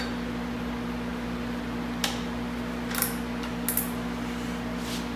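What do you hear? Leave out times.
Steady machine hum in a small workshop, with about half a dozen light clicks and taps as the metal rod of a drilling-guide jig is handled.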